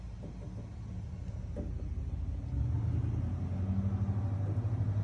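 Serdi 60 valve seat and guide machine running, its spindle turning a counterbore cutter in a cylinder head's valve-guide bore. A steady low hum grows louder and steps up about halfway through.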